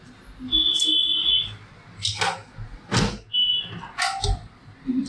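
Heavy-duty long-throat Kangaro stapler in use on a thick paper stack: paper shuffled into place, then several sharp knocks, the loudest a little over halfway in, as the handle is pressed down to drive a staple through. Short high squealing tones come and go in between.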